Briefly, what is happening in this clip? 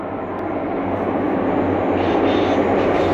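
Coaches of a train rolling past with rail clickety-clack.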